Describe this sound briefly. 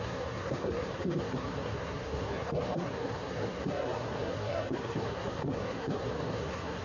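Fireworks going off at a distance.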